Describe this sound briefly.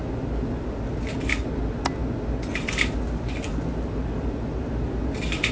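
Young northern mockingbird giving short, scratchy, noisy notes at irregular intervals, about a dozen in all, some in quick pairs, over a steady low hum.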